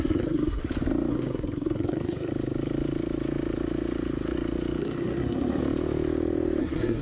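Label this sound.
dirt bike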